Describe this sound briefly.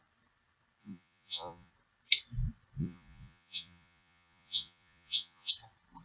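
Computer mouse button clicking, about seven short sharp clicks at irregular intervals, with a few faint low thumps between them; otherwise near silence.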